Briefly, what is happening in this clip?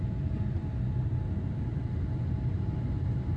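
Steady low cabin rumble of a Boeing 787-8 climbing out under takeoff thrust just after liftoff, heard from inside the cabin.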